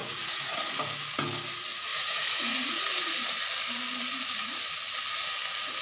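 Sliced onions frying in oil in a wok, sizzling steadily, while a slotted metal spoon stirs them against the pan. The sizzle cuts out for an instant just after the start, then grows louder about one and a half seconds in.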